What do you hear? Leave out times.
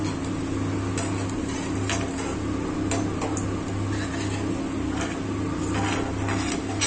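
Curry leaves frying in hot oil in a steel kadai with a steady sizzle, while a stainless-steel slotted spoon scrapes and clinks against the pan as the crisp leaves are scooped out.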